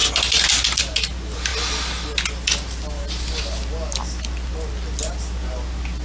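Quick clicking of a computer keyboard and mouse: a fast run of clicks in the first second or so, then a few single clicks, over a faint low electrical hum.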